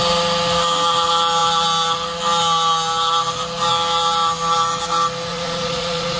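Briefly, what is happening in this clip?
Angle grinder running steadily, its thin disc grinding the cutting teeth of a chainsaw chain to sharpen them: a constant motor whine with a grinding hiss that drops out and returns several times as the disc moves from tooth to tooth.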